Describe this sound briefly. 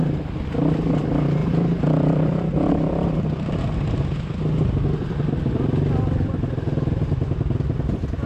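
Dirt bike engines running at low trail speed, heard close up from a bike-mounted camera.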